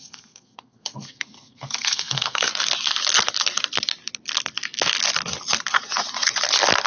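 Foil-lined wrapper of a 2019 Topps Heritage baseball card pack crinkling and tearing as it is pulled open by hand. A few soft crackles at first, then dense crinkling from about one and a half seconds in until just before the end.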